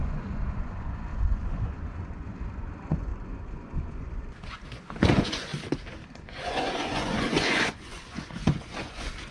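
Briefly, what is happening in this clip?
Handling noise.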